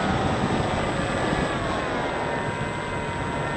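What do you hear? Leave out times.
Electric brushless motor and pusher propeller of a Bixler 3 RC plane whining over rushing airflow noise on the onboard microphone, the pitch changing with the throttle.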